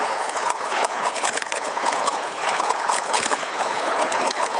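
Plastic sport-stacking cups clattering as they are rapidly stacked up and down through a Cycle sequence: a dense, uneven run of quick clicks and clacks.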